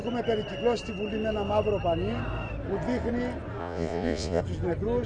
Athens. Interview with trade unionists - 06.05.2010
Ilias Vrettakos, assistant chairman, ADEDY.
Jiorgos Gabriilidis, assistent chairman, GESAE.
Περιφέρεια Αττικής, Ελλάδα, European Union, 11 May 2010, 13:25